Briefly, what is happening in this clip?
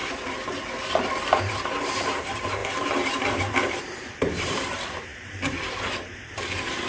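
A spatula scraping and rubbing around the bottom of a saucepan, steadily stirring a thick chocolate, sugar and milk mixture as it heats.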